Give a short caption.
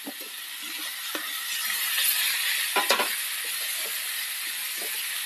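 Raw potato wedges tumbling from a plate into a hot pan of fried onions and spices in coconut oil, with many small knocks as they land.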